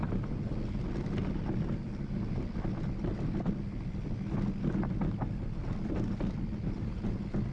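Mountain bike riding fast down a dirt forest trail: a steady tyre and wind rumble on the microphone, with a constant run of small clicks and rattles from the bike over the ground.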